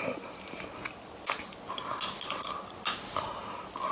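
Eating crab legs: a few sharp cracks of crab shell being broken, with chewing in between.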